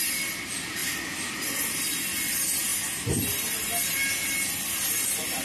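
Sawmill band saw running with a steady high hiss, with a short low thump about three seconds in.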